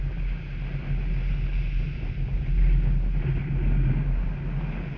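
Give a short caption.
Small waves breaking and washing up a sandy shore, rising and falling in slow swells, with heavy wind noise on the microphone underneath.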